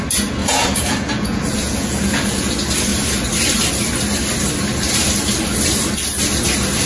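Kitchen tap running into a sink as leafy greens are rinsed under it. Two sharp knocks in the first second.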